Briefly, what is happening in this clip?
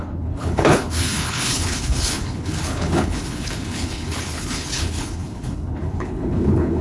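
Handling noise as plastic protective wrapping is peeled and crinkled off a new air purifier's casing.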